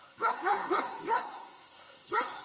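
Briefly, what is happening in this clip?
Dogs barking in repeated bouts of several barks each.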